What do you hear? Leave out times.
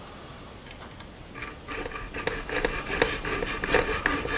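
Hand file rasping back and forth on the steel slide of a 1911 pistol at the sight dovetail, easing a tight sight to fit. A few light clicks come first.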